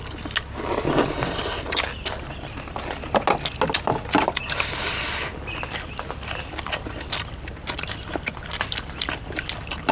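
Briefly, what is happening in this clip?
People eating: chewing and crunching food, with many short clicks and taps of chopsticks against porcelain plates.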